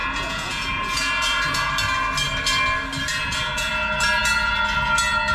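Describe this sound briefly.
Many large cowbells on a grazing herd of cows clanging together: a dense wash of overlapping bell tones with frequent strikes.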